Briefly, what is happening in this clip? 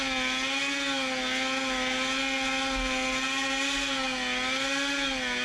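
Polaris snowmobile engine running at high revs while riding, a steady whining note.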